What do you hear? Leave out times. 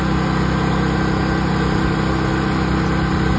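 Pressure washer engine running steadily under load, with the hiss of the wand's spray on wet concrete.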